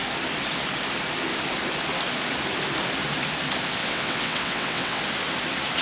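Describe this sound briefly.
Steady rain falling: a constant hiss with scattered sharper ticks of single drops.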